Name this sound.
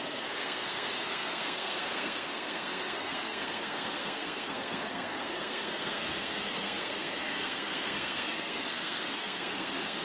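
freight train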